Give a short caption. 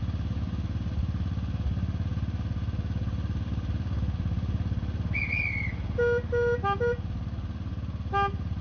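Miniature railway locomotive's engine running steadily under load.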